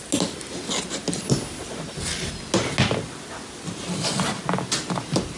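3D-printed plastic finger parts being handled and set down on a cutting mat: several sharp plastic clicks and knocks, with light rubbing in between.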